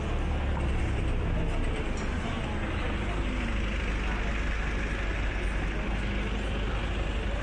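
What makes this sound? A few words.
bus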